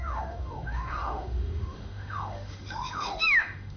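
Common hill myna giving a run of whistled calls that glide up and down in pitch, the loudest a high sweeping whistle about three and a half seconds in.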